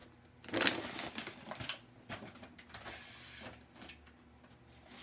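Plastic bags rustling and crinkling as they are handled, loudest about a second in.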